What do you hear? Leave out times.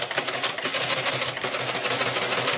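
Mercedes Euklid Model 21 electromechanical calculator running an automatic division.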